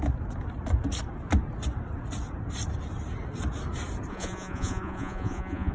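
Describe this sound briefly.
A few light knocks and shuffles of a small child's sneakers on a playground deck.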